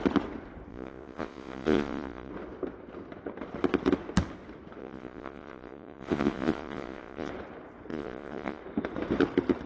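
New Year's fireworks going off all over a town: a continual mix of bangs and crackling, with denser clusters of cracks every couple of seconds and one sharp bang a little after four seconds.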